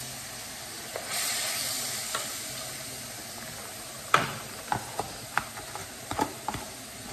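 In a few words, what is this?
frying rice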